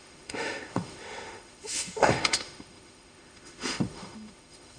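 Metal clicks and knocks from handling a small engine's cylinder head and rocker arms on a workbench, a few separate sounds with the loudest about two seconds in and sharp clicks near the end.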